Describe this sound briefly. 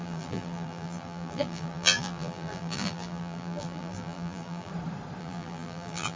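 A few light clicks and clinks of small objects being handled on a table.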